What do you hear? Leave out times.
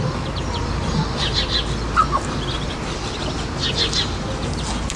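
Muscovy ducklings peeping over and over in short high clusters, with a few sharp clicks standing out now and then.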